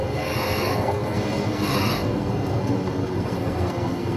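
Wheels of a 1950 Decauville railcar squealing on the rails twice, briefly about half a second in and again around two seconds in, over steady running and rail noise heard from inside the driving cab.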